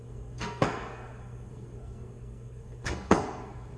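Two recurve bow shots about two and a half seconds apart, each a quick double crack a quarter second apart: the string released, then the arrow striking the target.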